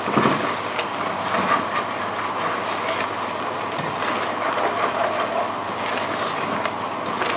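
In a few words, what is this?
stirring spatula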